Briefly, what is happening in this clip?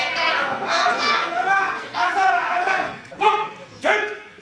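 A wrestler being slammed onto the wrestling ring's mat.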